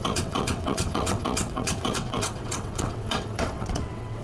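Hand ratchet with a 7 mm socket clicking in a steady run, about four clicks a second, as it works a fender bolt loose; the clicking stops near the end.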